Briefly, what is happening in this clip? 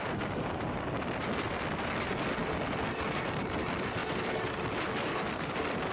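Passenger train running at speed, heard through an open carriage window: a steady rumble of wheels on track, with wind buffeting the microphone.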